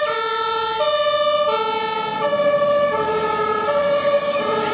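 Two-tone siren of a German fire engine, alternating steadily between a low and a high pitch about every three-quarters of a second.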